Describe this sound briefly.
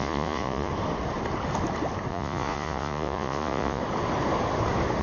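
Sea surf and wind noise buffeting the microphone, a steady rushing hiss.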